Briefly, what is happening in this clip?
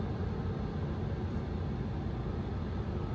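Steady cabin noise inside an Embraer 175 jet: an even low rumble with a hiss above it, unchanging throughout.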